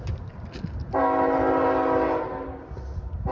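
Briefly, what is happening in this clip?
Approaching diesel locomotive's air horn sounding.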